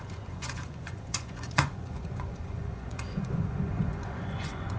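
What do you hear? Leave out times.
Strandbeest model-kit parts clicking and knocking as they are handled and snapped together: a scattered run of small clicks.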